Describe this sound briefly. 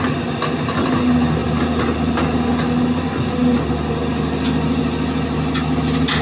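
Kobelco hydraulic excavator's diesel engine running steadily.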